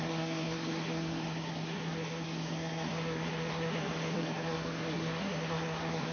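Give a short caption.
Cummins diesel generator set running steadily at rated speed, a loud even drone with a strong constant hum.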